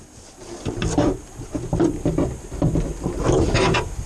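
Top cowling of a Yamaha VMAX HPDI 150 two-stroke outboard being worked loose and lifted off: a series of clunks, a sharp click about two seconds in, and rubbing, loudest near the end.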